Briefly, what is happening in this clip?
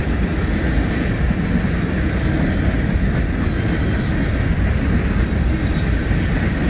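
Freight train cars, covered hoppers and boxcars, rolling past: a steady rumble and clatter of steel wheels on the rails.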